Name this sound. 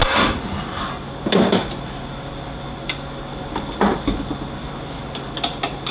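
hammer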